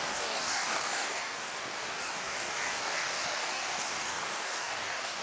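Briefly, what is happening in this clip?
Small waves breaking and washing over a shallow sandy shore in a steady rush of surf.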